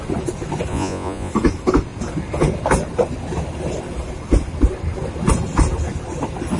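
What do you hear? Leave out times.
Indonesian Railways (KAI) passenger coaches rolling past: a continuous rumble with the wheels clacking over the rail joints.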